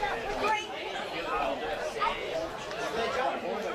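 Overlapping chatter of several spectators talking at once near the microphone, with no single clear speaker.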